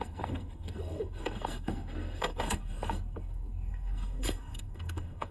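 Vehicle seat belt being threaded by hand through the rear-facing belt path of a Graco Extend2Fit car seat: scattered clicks and knocks of the metal latch plate and plastic shell, over a steady low hum.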